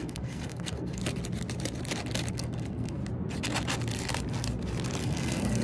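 Thin plastic mailer bag crinkling and rustling in many small sharp crackles as a utility knife slits it open and hands pull the opening apart.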